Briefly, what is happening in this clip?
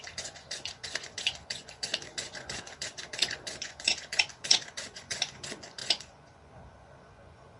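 Ear-irrigation spray bottle pumped in quick pulses, squirting water into an ear canal to flush out impacted wax.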